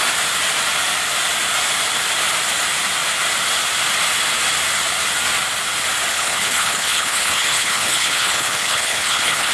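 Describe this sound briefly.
Standing steam locomotive hissing steam steadily.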